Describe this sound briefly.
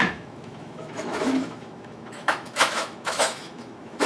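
A plastic blender jar and a drinking glass handled and set down on a countertop.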